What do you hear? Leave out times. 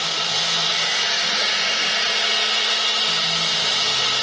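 CNC router spindle running at high speed while its bit cuts grooves into a sign panel.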